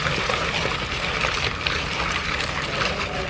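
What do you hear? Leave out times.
Live crabs moving and scrabbling in a plastic bowl, a steady crackling hiss.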